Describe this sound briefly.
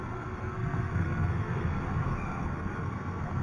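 Ride noise from a scooter moving in traffic: a steady low rumble of the small engine and wind on the microphone, with the hum of nearby motorcycles and cars.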